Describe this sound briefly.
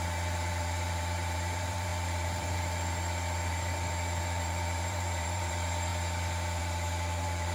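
Carpet and upholstery extractor running steadily: a vacuum motor's hiss and whine over a strong low hum.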